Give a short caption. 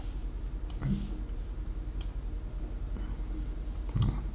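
Several scattered computer mouse clicks, short and sharp, over a faint steady low hum.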